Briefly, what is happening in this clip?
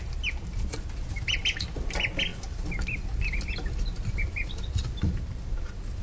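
Baby chicks and other young poultry peeping: scattered short, high chirps in small clusters, over a low steady rumble.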